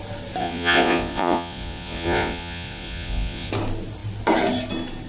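Metal spatula scraping and clinking against a metal kadai, about five strokes, as fried onions, garlic and spices are scooped out of hot mustard oil, over a faint sizzle of the oil.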